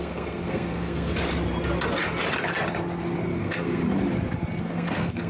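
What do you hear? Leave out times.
A steady motor or engine hum, with scattered clicks and knocks over it.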